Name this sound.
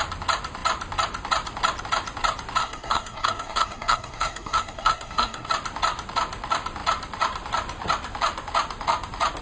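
Stirling engine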